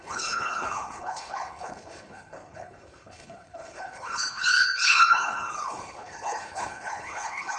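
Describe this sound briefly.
A litter of 3.5-week-old puppies whining and yelping in short, high-pitched cries while they crowd the mush pans.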